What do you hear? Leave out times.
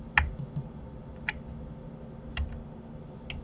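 Computer keyboard keys and mouse buttons clicking, about a dozen short, irregular clicks over a faint steady hum.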